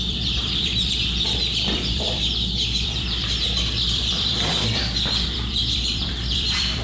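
A brood of baby chicks peeping: many high, short cheeps overlapping in a constant faint chorus, with a few light knocks here and there.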